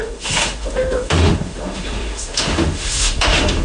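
A heavy thump about a second in, the loudest sound, and a second, softer knock later on, with quiet talk between.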